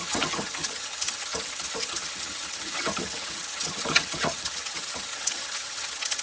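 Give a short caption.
Onions and eggplant pieces sizzling in olive oil in a frying pan, with scattered sharp taps of a knife slicing eggplant on a wooden cutting board.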